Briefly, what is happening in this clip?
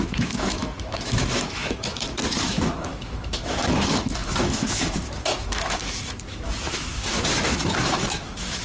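Cardboard box being unpacked by hand: tape cut along the seam, cardboard flaps and inserts rustling and knocking, and plastic wrap and a plastic parts bag crinkling. Several sharp knocks stand out.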